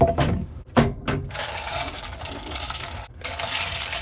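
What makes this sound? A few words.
water pouring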